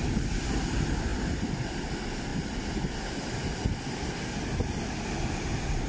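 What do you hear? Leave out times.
Sea surf washing over a rocky shore.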